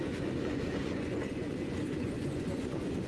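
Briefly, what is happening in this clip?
Diesel locomotive's multi-chime air horn sounding long, long, short, long, the grade-crossing signal, as the train approaches. After the horn, the passenger cars roll past with a steady rumble and the clickety-clack of wheels over rail joints.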